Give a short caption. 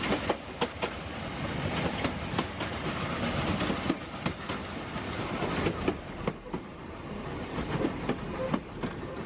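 Vintage train running along the track, heard from an open platform close behind the locomotive: a steady rumble of wheels on rail, with the clickety-clack of rail joints and many short knocks and rattles.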